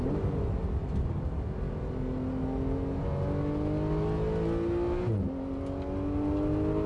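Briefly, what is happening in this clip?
Porsche 911 GT3's flat-six engine under hard acceleration, heard from inside the cabin. Its note climbs steadily through the gears, with three upshifts, each a sudden drop in pitch.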